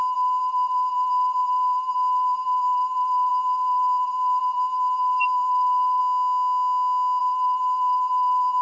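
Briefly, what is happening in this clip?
A steady 1 kHz sine test tone at one unchanging pitch and level.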